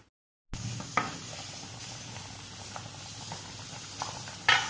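Fish and potato stew boiling hard in an open steel kadai: steady bubbling with many small pops. A click sounds about half a second in, and a louder knock comes near the end.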